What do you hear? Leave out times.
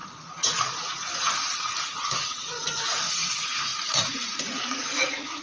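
Bamboo shoot curry sizzling in a black kadai while a long metal spatula stirs it, knocking and scraping against the pan at irregular intervals.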